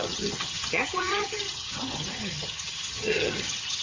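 T-bone steak searing in hot oil in a frying pan: a steady sizzle.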